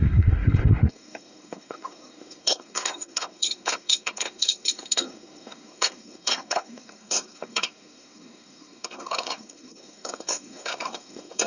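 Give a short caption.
Scattered metallic clicks, clinks and knocks of a cast-iron wood-burning cook stove (Jacobs New Victor No. 817X) being handled and shifted, its loose iron parts knocking against each other.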